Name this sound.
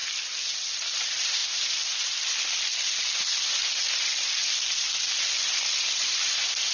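sandpiper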